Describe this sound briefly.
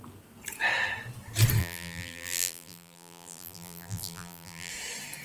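Wet spooning and dripping as spicy broth and chopped herbs are spooned over a large boiled pork backbone, with a few short splashes and soft knocks.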